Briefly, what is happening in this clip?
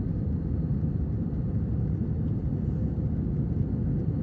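Steady cabin noise of an Airbus A321-231 in its climb, heard from inside the cabin: its IAE V2500 turbofan engines at climb power and the rush of air past the fuselage. It is an even, low-pitched drone with no breaks.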